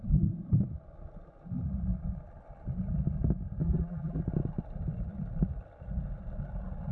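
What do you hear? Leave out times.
A motorboat's engine heard from underwater as a steady hum, under irregular low rumbles of water churning close by.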